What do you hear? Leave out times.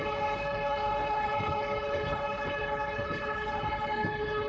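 Train horn held as one long, steady chord of several tones.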